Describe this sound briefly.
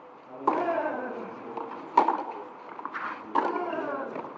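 Tennis rallies on a clay court.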